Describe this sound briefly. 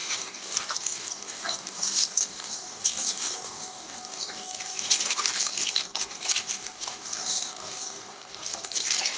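Water splashing and trickling while raw chicken pieces are washed by hand, with irregular small splashes and drips.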